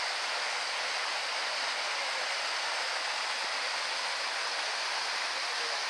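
Small river flowing steadily, a constant even rush of running water.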